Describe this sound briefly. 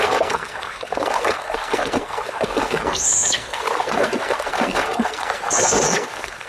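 Giant otters splashing in shallow river water, with three short high-pitched squeals.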